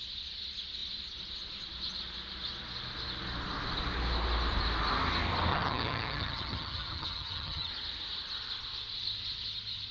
樂德公路, Yuli Township - Birdsong
Birdsong, Traffic Sound, Next to the Agricultural land